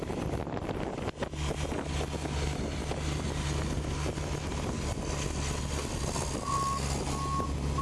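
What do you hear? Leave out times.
Wind buffeting the microphone.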